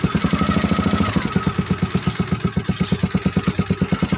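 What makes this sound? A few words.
motorcycle engine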